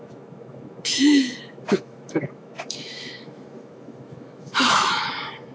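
A person's breathy huffs and gasps: three noisy bursts of breath, the last and loudest near the end, with a few short mouth clicks between them.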